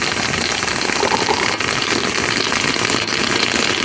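Stovetop moka pot brewing: coffee forced up through the central spout, sputtering and gurgling with a dense crackling hiss as steam pushes it out.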